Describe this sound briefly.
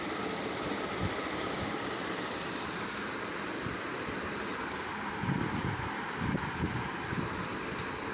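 Steady background hiss like a fan or air conditioner.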